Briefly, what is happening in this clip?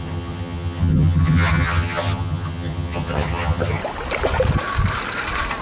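A hooked carp splashing and thrashing in shallow water at the river's edge as it is played in on the line, with bursts of low wind rumble on the microphone.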